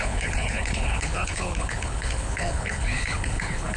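Scattered, irregular hand claps from a few people, applauding a six just hit. High calls or shouts sound near the start and again about three seconds in.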